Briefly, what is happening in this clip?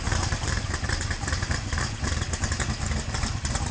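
Roush 402R V8 with side-exit exhaust pipes, running steadily at low revs.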